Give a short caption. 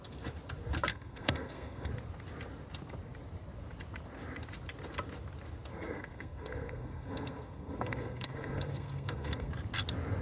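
Scattered clicks, taps and rustles of a hand working the plastic brake light switch and its wiring connector on a VW Golf 7's brake master cylinder.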